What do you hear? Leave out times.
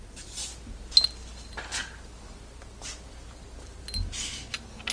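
Light metallic clicks and clinks of engine parts being handled in an open cam chest.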